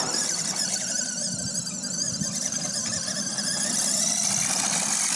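Vintage Tamiya Grasshopper RC buggy's stock electric motor and gears whining faintly in the distance, growing louder over the last second or two as the buggy comes back toward the microphone.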